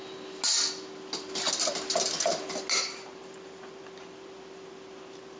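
Utensils clinking and scraping against a metal mixing bowl while water is worked into flour for noodle dough, with several knocks in the first three seconds and then quiet. A faint steady hum runs underneath.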